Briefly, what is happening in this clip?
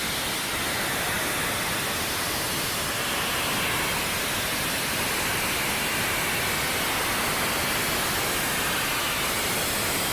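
LNER A4 three-cylinder Pacific steam locomotive pulling away with its cylinder drain cocks open, blowing a loud, steady hiss of steam.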